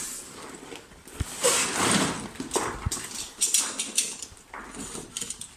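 Large cardboard box being tipped over and handled while its tape seal is slit with a box cutter: irregular scraping and rustling of cardboard, with a couple of sharp knocks.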